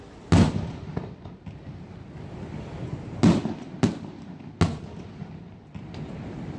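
Aerial firework shells bursting: four sharp booms with a rumbling echo between them, the loudest about half a second in, then three more in quick succession between about three and a half and four and a half seconds in, and a few fainter pops near the end.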